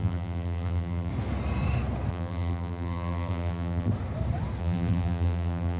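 Twin-motor WLtoys 124018 6x6 RC truck driving away over pavement and grass, its electric motors and tyres heard as a steady low rumble.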